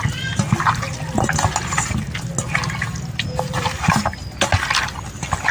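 Raw chicken pieces being squeezed and kneaded by hand with turmeric in a stainless-steel bowl: irregular wet squelches and squishes, with sharper clicks now and then.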